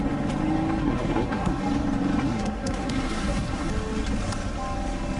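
Four-wheel drive running over a rough dirt track, heard from inside the cabin: a steady engine and road noise with scattered knocks and rattles.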